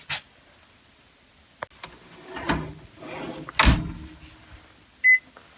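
Microwave oven being loaded: a few light clicks and a rustle as the plate goes in, then the door shutting with one loud knock about three and a half seconds in. Near the end a single short beep from the touch control panel as the microwave power button is pressed.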